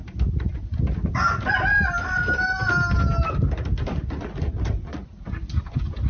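A rooster crows once, a long call of about two seconds starting about one and a half seconds in, over a run of low thumps and knocks.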